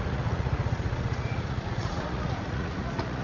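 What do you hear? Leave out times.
Busy street traffic: motorbikes and cars running and passing.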